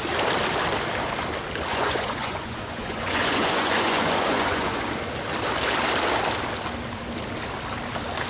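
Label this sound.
water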